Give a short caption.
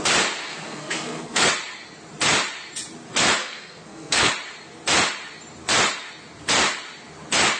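Auto-Ordnance Thompson T1-14 .45 ACP carbine fired shot by shot.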